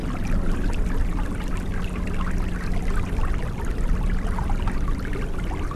Keifer Creek, Ballwin, Missouri, USA - Keifer Creek
Environmental recording at this bend in Keifer Creek. Creek named for the Keefer family. Recording includes distant construction equipment sounds from Kiefer Creek Road.